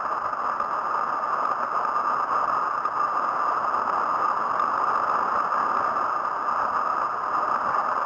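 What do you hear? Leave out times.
Steady whirring rush of a handbike rolling at speed on asphalt, heard from a camera mounted on the bike.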